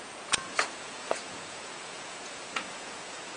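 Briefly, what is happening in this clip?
About a dozen light, irregular clicks and taps.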